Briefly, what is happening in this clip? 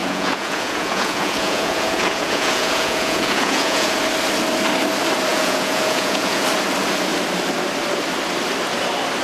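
Single Suzuki 300 hp four-stroke V6 outboard on a Dusky center-console running at speed.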